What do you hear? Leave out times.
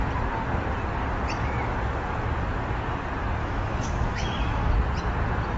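Outdoor ambience of wild birds: brief, high chirps scattered throughout over a steady hiss.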